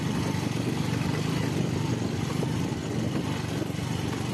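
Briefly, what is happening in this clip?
A motorcycle engine passing close by, its note falling as it goes past.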